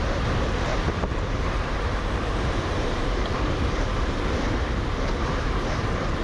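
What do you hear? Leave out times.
Steady wind buffeting the camera microphone of a gravel bike being ridden, with tyre and road noise underneath.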